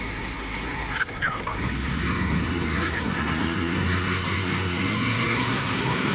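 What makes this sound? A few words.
tractor engine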